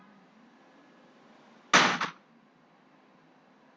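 One short, loud burst of noise about two seconds in, lasting under half a second, over a faint steady room hum.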